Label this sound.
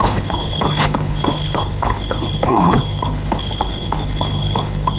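horse hooves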